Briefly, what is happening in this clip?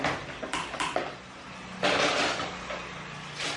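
Water splashing in a bowl at a kitchen sink as meat and dried fish are washed by hand.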